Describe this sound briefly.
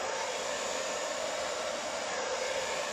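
Handheld hair dryer fitted with a concentrator nozzle, running steadily as it blows onto wet acrylic paint: a continuous rush of air with a faint motor whine, unbroken and even in level.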